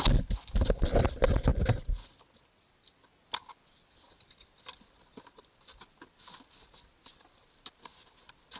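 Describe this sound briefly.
Handling noises under a sink: scattered clicks, scrapes and rubbing as plastic drain hoses are gripped and moved.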